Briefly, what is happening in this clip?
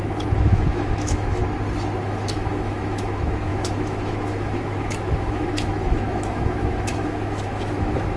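Close-up eating noises of a man eating boiled chicken and raw cabbage leaves by hand: many short sharp clicks of chewing and lip-smacking, with a couple of louder low thuds, over a steady low hum.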